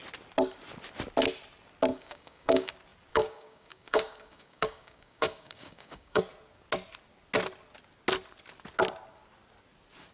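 Hatchet blade hewing the face of a wet poplar log: a steady run of sharp chops, about one every two-thirds of a second, that stops about eight and a half seconds in.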